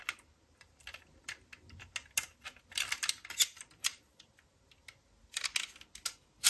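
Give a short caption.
Irregular small hard clicks and clacks of die-cast toy cars being handled, set down and knocked together.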